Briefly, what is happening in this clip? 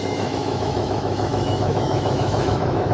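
Drum-type poultry plucker running, its rubber-fingered plate spinning: a steady mechanical hum that grows gradually louder.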